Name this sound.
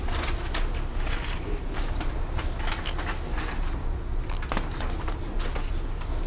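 room tone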